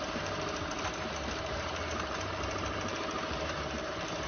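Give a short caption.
Bernina Q24 longarm quilting machine stitching continuously, the needle running fast over a steady hum.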